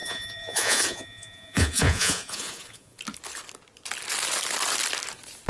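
A bell-like chime rings at the start and dies away within about two seconds; a paper burger wrapper crinkles as it is handled, most around four to five seconds in. Near the end a loud, deep booming tone hits and slowly fades.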